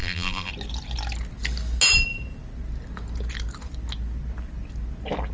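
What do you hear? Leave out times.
Close-miked chewing of sundae (Korean blood sausage), with many small wet mouth clicks.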